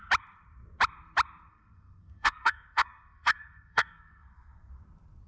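Turkey call notes imitating a hen, blown on a mouth call: about nine sharp, loud, short calls in an irregular run of pairs and singles.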